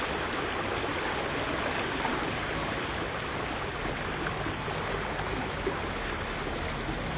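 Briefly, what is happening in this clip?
Floodwater rushing through a street: a steady hiss of flowing water with no single events.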